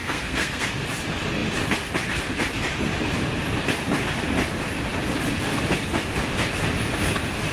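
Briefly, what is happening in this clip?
Wheels of a regional passenger train running over jointed track at speed, heard from an open carriage window: a steady rumble and rattle with frequent sharp clicks as the wheels cross the rail joints.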